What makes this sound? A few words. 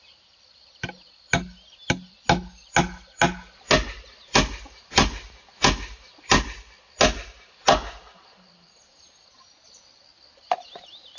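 chopping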